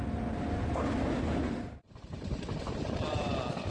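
Train running noise: a steady rumble with wind, heard from a moving passenger train. It breaks off for a moment about two seconds in and then goes on again.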